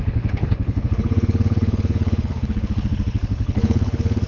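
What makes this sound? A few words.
ATV engine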